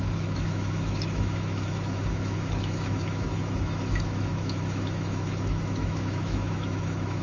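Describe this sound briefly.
A saucepan of melted butter heating on a gas hob gives a soft steady hiss over a low hum. A silicone spatula stirs it, with a couple of light taps.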